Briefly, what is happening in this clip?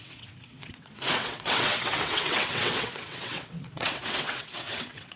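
Thin plastic bags rustling and crinkling as loose LEGO bricks inside are rummaged through, the bricks clattering against each other. It goes in long stretches.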